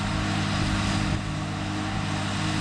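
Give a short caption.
John Deere tractor's diesel engine running steadily under load as it drives a New Holland FP230 pull-type forage harvester picking up and chopping a windrow of hay, the chopper's whir laid over the engine note. It gets gradually louder as the rig draws near.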